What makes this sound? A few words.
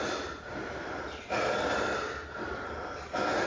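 breathing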